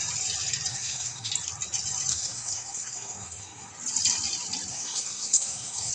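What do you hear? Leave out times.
Potato-and-pea balls deep-frying in medium-hot oil.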